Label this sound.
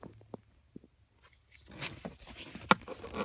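screwdriver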